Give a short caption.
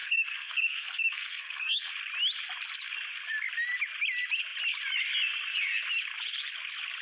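Many birds chirping and singing together in a dense chorus of short whistled notes and quick rising and falling calls, over a steady background hiss.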